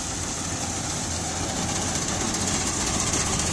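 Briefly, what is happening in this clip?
Yanmar AW70GV combine harvester's diesel engine running steadily under load while it harvests rice through mud.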